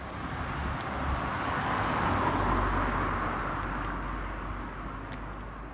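A car passing along the street, its engine and tyre noise swelling to a peak about two seconds in and then fading away.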